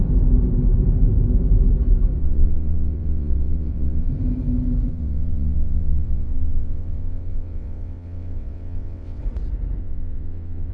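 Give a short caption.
Car engine and road noise heard from inside a moving car, a steady low rumble.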